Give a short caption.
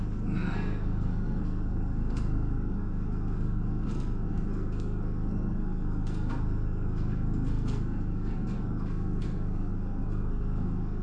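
A steady low mechanical hum, with scattered light clicks and taps from hand work on the chicken-wire-covered wooden frame.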